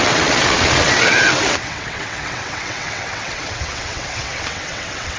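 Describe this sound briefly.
Rainwater runoff rushing over a cobblestone street in a fast, shallow torrent, making a loud, steady rushing sound.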